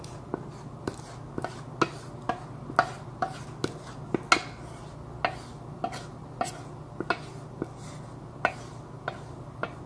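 Wooden spatula knocking and scraping against a metal pot as thick acorn jelly mixture is scraped out, a run of sharp clicks at an uneven pace of roughly two a second. A steady low hum runs underneath.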